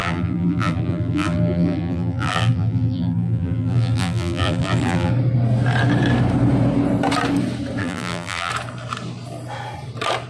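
Aluminium composite panel address plates being handled, with clear plastic film crinkling: a scattered series of sharp clicks and taps over a steady low hum.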